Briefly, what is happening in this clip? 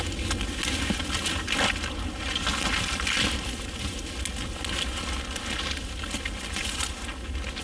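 A dry, dead conifer branch being pulled up off the forest floor, its twigs and brown needles rustling and crackling, mixed with footsteps on moss and undergrowth. Irregular scrapes and crackles, with a few sharper cracks.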